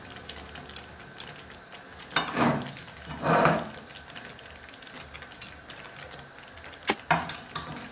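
Metal tongs setting chicken breast pieces into thick gravy in a frying pan: two louder handling sounds about two and a half and three and a half seconds in, light ticks and scrapes of the tongs, and two sharp clicks against the pan about seven seconds in.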